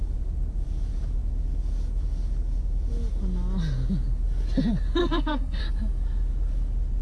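Fourth-generation Toyota 4Runner's V8 engine and drivetrain running as the truck is driven on a trail, a steady low rumble. A person's voice is heard briefly in the middle.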